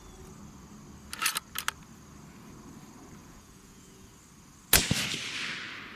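A single suppressed rifle shot from a Savage Ultralite in 280 Ackley Improved fitted with a Liberty Infiniti X suppressor, firing a Barnes 140-grain TTSX handload. The shot is a sudden sharp report about four and a half seconds in, followed by an echo that dies away over about a second.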